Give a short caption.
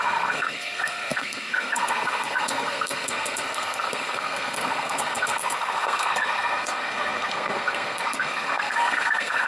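A 3D printer's stepper motors whining in short, changing tones, with small clicks and clatter of PC parts being handled.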